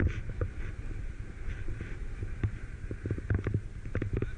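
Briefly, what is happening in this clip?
Skis running and scraping over snow, with wind buffeting the action-camera microphone: a steady low rumble broken by frequent knocks and clatters of the skis.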